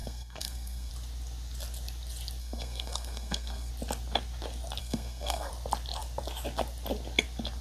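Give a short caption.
Close-miked chewing of a soft, chewy cream-cheese-filled chapssaltteok, a glutinous rice cake: wet mouth sounds with frequent sharp smacks and clicks. A steady low hum runs underneath.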